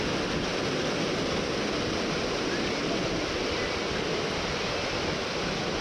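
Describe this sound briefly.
Ocean surf washing onto the beach, a steady rushing noise, with wind buffeting the microphone.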